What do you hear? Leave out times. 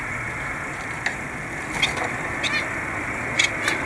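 Small caged finches.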